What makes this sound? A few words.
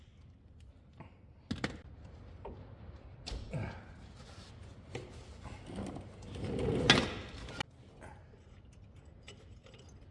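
impact wrench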